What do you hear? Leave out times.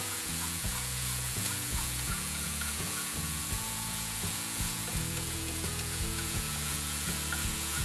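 Minced shallots, garlic and lemongrass sizzling in hot oil in a nonstick frying pan, stirred with chopsticks. The sizzle is a steady hiss.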